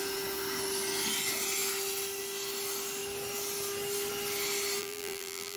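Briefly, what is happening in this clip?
VacLife VL726 cordless handheld vacuum cleaner running steadily at full speed with an even whine, its nozzle working along the floor at the baseboard.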